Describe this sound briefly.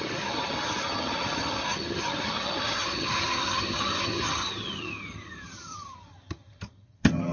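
Hart HPVSV50 20V cordless stick vacuum switched on.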